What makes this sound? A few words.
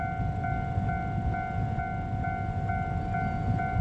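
train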